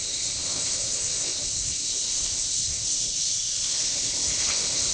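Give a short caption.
Steady high hiss over a low rumble of outdoor background noise, with a few faint ticks from a fillet knife working a small fish on a plastic cooler lid.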